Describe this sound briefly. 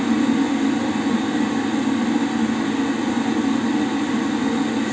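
Bathroom tap left running into a washbasin, a steady rushing noise.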